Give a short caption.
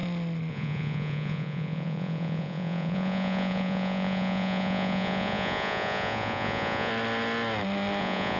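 On-board sound of a Swift SC92 Formula Ford 1600's 1.6-litre Ford Kent four-cylinder engine at racing speed, the pitch climbing steadily through the gears with sudden drops at each gear change and sinking as the revs come down for corners.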